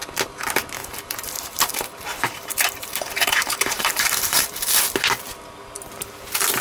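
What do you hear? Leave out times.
Clear plastic shrink wrap being torn and crumpled off a cardboard kit box.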